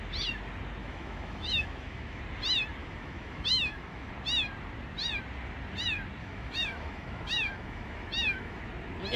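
A young kitten crying, a series of about eleven short, high-pitched meows, each rising then falling in pitch, coming regularly less than a second apart. They are the distress cries of a scared, hungry stray kitten.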